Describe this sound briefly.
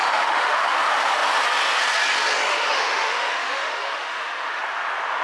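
Road traffic passing on a busy road: cars, a van and a motorcycle going by in turn, the noise swelling and easing as each one passes.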